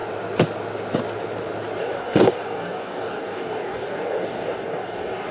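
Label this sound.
cardboard box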